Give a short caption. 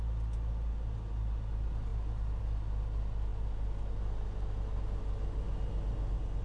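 Inside the cab of a Freightliner Cascadia semi truck while driving.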